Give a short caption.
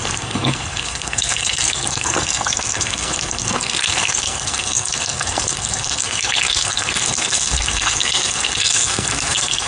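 Donut dough frying in hot oil.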